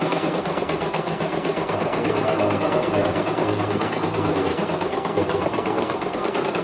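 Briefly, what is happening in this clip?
CNY E900 computerised embroidery machine stitching a design: the needle runs in a fast, steady rattle over the hum of its motor.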